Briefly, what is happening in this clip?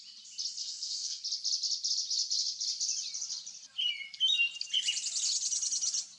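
Songbirds singing.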